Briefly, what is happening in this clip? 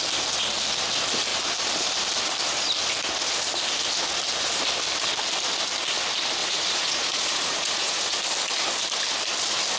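Heavy rain falling steadily, an even hiss with scattered sharp taps of drops.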